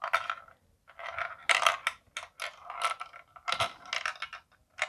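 A small ball rolling and clattering through the tilted plastic bricks of a LEGO 40596 Magic Maze, in repeated short bursts of rattling and clicking.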